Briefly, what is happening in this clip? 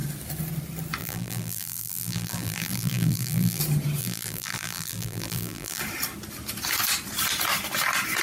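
Origami paper that was already folded into an earlier model being handled and creased by fingers on a wooden tabletop.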